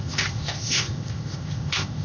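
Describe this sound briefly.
White rose stems and leaves rustling and clicking against each other as roses are gathered one by one into a hand-held bouquet: faint, irregular clicks and rustles over a steady low hum.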